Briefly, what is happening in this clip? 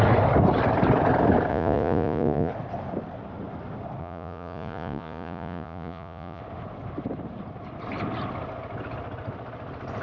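GasGas ES700 enduro motorcycle's single-cylinder four-stroke engine being ridden.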